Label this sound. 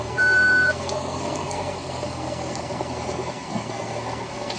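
bulldozer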